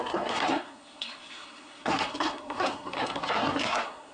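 Glock magazines being set down into a metal 50 cal ammo can, clicking and knocking against each other and the can in two short flurries, the second about two seconds in and busier.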